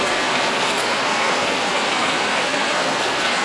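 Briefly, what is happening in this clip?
Steady rushing of water flowing through fish-hatchery incubation trays.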